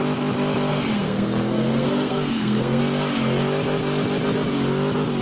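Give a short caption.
V8 muscle car doing a burnout: the engine is held at high revs, dipping and picking up again several times, over the hiss and squeal of spinning tyres.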